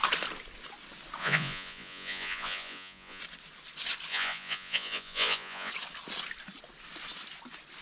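Rustling and scraping among leaves and stones on the forest floor, with scattered sharp clicks and a short low grunt about one and a half seconds in.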